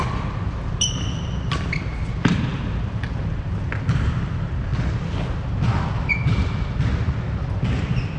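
Badminton rally on a wooden court: a string of sharp racket strikes on the shuttlecock at irregular intervals, with several short high squeaks of shoes on the floor, over a steady low rumble.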